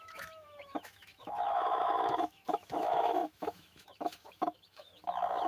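Broody hen sitting on her hatching clutch: one long held call near the start, then rougher drawn-out clucking calls around the middle and again near the end. Newly hatched chicks peep faintly from under her, with a few light clicks from the nest.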